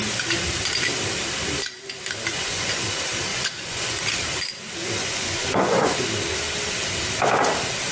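Chicken pieces sizzling in a stainless steel pan with soy sauce and oyster sauce in it, with a few short knocks, the loudest about five and a half seconds in and again near the end.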